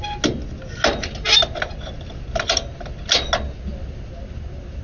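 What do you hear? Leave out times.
Race-car cockpit latches and fittings being handled.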